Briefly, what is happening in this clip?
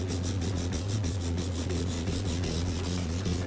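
Green crayon scribbling quickly back and forth on paper, a fast run of scratchy rubbing strokes as leaves are coloured in, over a steady low hum.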